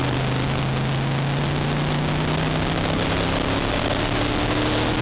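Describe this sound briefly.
Race car engine running hard, heard from inside the car, loud and constant with a steady rushing noise over it. Its pitch climbs slowly for long stretches.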